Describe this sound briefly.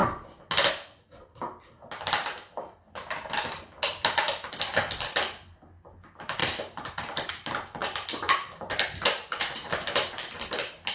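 A puppy chewing an empty plastic water bottle.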